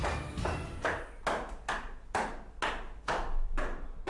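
Footsteps climbing a tiled staircase in hard-soled shoes, about two sharp steps a second at an even pace.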